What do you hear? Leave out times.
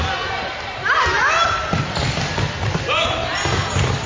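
Basketball bouncing on a hardwood court during play, a string of sharp knocks, with players' and coaches' indistinct calls in a large gym.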